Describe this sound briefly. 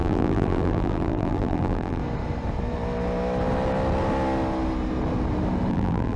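Aprilia Tuono V4R's V4 engine ridden hard.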